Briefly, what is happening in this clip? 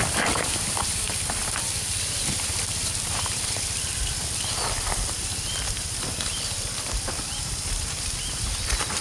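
Komodo dragon walking over dry dirt and stones: scattered short scuffs and scrapes of its clawed feet and body.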